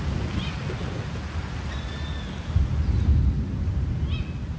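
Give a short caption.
Low engine rumble inside a car with a few sharp knocks.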